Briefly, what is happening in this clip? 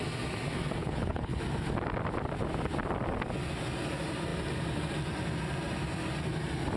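Steady rush of airflow and wind noise inside the cockpit of a Grob 103 two-seat glider in flight on tow, with a low even drone underneath.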